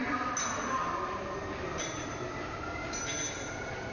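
Cable crossover machine in use: the weight-stack plates clink about every second and a half as they lift and settle, and the pulleys and cable squeal as the stack rises and falls.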